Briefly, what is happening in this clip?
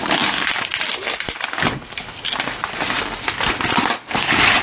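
Foil-laminated freeze-dried meal pouch being torn open along its top and crinkled in the hands: a dense run of crackling and rustling with sharper crackles here and there.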